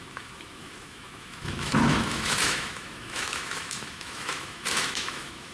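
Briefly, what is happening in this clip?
Cellophane bag crinkling and rustling in short bursts as a kitten steps and paws inside it.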